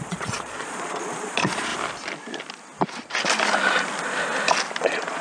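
Bricks being set down by hand on brick and soil: several sharp knocks, the loudest about one and a half and three seconds in, with soft rustling and scraping in between.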